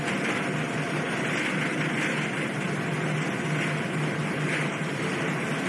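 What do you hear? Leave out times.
Car ferry under way: a steady low engine hum with a continuous rush of wind and churning wake water on the open deck.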